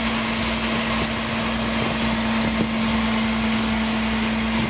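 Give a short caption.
Fire truck's diesel engine running at a steady speed, with a strong, even hum that does not change.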